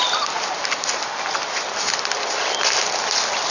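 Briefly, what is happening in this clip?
Footsteps crunching on dry leaf litter and twigs, with irregular sharp cracks and rustles, as people creep through scrub.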